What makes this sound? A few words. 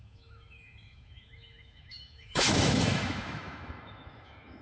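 rifle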